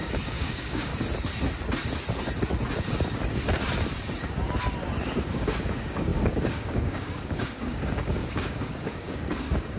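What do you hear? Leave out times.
Passenger train rolling along, heard from aboard: a steady rumble of wheels on rail with irregular clicks and clacks over the track.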